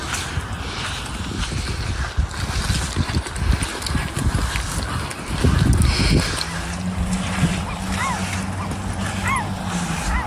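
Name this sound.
horse hooves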